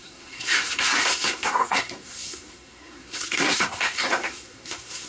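Paper rustling as a picture book is opened and its pages are turned: a cluster of rustles about half a second in and another about three and a half seconds in.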